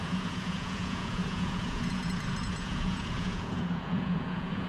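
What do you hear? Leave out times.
Coal-fired miniature live-steam locomotive, a model of BR Standard 'Britannia' No. 70000, running steadily with its train, heard from the driving seat: a continuous mechanical rumble of the engine and wheels on the track.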